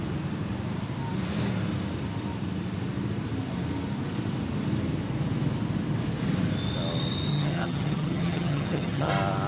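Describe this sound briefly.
Slow city traffic heard from among motorcycles: a steady low rumble of small motorcycle engines and cars idling and creeping forward.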